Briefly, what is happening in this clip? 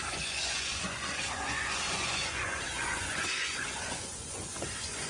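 Car wash vacuum hose sucking air.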